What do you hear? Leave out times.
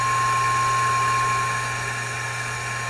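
Carlson Super Probe signal tracer's speaker sounding the steady 1 kHz test tone it picks up from a transistor in the equalizer, over hiss and a low hum. The tone swells and eases a few times as the probe moves about, showing the signal is reaching that transistor.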